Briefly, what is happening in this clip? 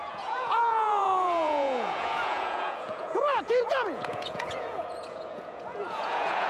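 Courtside sound from a coach's wireless mic: his shouts and claps over an arena crowd cheering, with a basketball bouncing on the hardwood.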